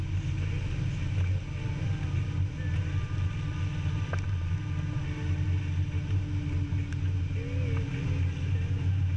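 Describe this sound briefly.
Motorcycle with sidecar cruising at steady road speed: the engine runs evenly under a heavy, steady rush of wind on the microphone.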